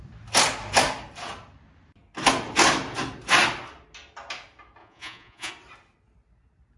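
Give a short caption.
Irregular knocks and clunks of a car radiator and shroud being handled and set into the radiator support. The knocks come in two groups.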